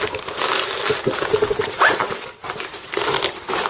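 Continuous rustling and crinkling of a fabric admin pouch and its clear plastic map panel, handled with gloved hands as the panel is pushed back in and the pouch is folded shut.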